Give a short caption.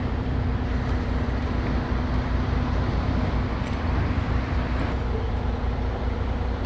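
Mobile crane's diesel engine running steadily: a constant low rumble with an even hum over it.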